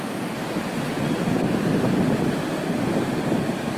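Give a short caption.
Pacific surf breaking and washing up a sandy beach.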